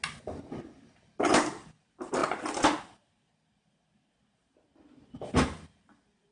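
Kitchen handling noises: a few short clatters and knocks as a measuring cup and utensils are picked up and set down. The two longest come about 1.5 and 2.5 seconds in, and a sharper knock with a dull thud comes about 5.5 seconds in.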